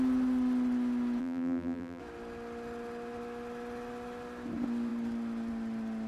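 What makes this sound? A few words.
motorcycle engine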